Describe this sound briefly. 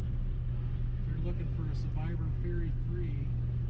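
1967 Plymouth Fury III driving at a steady cruise, heard from inside the cabin: a loud, even low engine and road drone that holds one pitch throughout.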